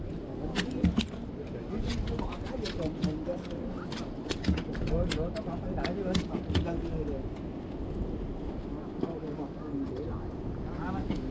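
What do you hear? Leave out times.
Outdoor wind rumbling on the microphone.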